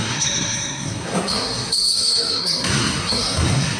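Basketball bouncing on a hardwood court during play: about five sharp thumps at uneven intervals.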